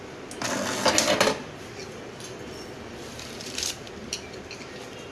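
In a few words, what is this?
taping machine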